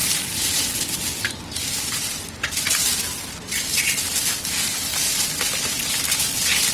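Hand in a plastic glove mixing and squeezing beef tripe and shredded banana flower salad in a plastic bowl: a continuous crackly rustling and crinkling of the plastic glove and the food.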